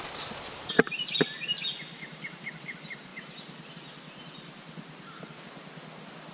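Two sharp clicks about half a second in, then a bird calling a quick run of about seven short, evenly spaced chirps, with a few fainter high peeps over steady woodland background noise.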